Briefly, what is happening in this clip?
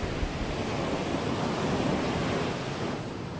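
Ocean surf breaking and washing up over the shore.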